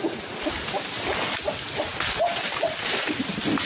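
Rustling and snapping of dense forest undergrowth as an eastern lowland gorilla pushes through and pulls at leafy branches: a steady leafy rustle broken by sharp twig snaps, the loudest about two and three seconds in, with a few brief chirps among them.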